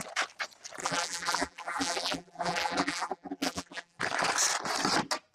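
Foil-wrapped trading card packs rustling in irregular, stop-start bursts as they are pulled out of a cardboard hobby box and stacked, with cardboard rubbing and scraping.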